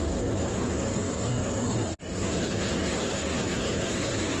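Steady background noise with a continuous high-pitched hiss and a low hum, broken once by a sudden, very brief dropout about two seconds in.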